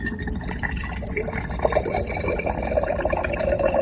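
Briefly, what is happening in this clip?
Tap water running into a Novarossi nitro exhaust pipe held under a faucet over a stainless steel sink.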